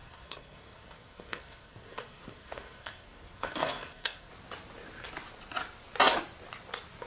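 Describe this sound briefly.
Close-up eating sounds: chewing, and chopsticks clicking against dishes.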